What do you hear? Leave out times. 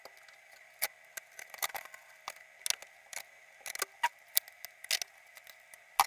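Scattered light clicks and knocks of studio gear (stands and lights) being handled and set down, over a faint steady high whine.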